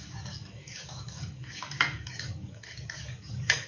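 A plastic fork beating eggs in a bowl: faint, irregular scraping strokes, with a few sharper clicks of the fork against the bowl, the clearest about two seconds in.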